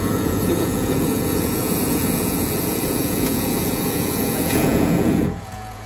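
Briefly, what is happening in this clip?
Homemade scrap-metal jet engine, fed with gas from an aerosol can, burning with a loud, rough rumble.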